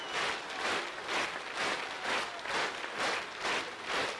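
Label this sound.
audience applause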